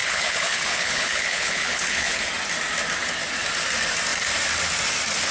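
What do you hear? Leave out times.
Lionel O-27 model trains running on three-rail track: a steady whir and rattle of motors and wheels on the rails.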